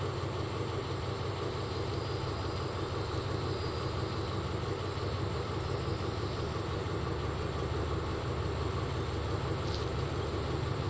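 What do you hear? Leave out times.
Diesel locomotive of an approaching passenger train running, growing steadily louder as it nears, with the rumble of the train on the rails.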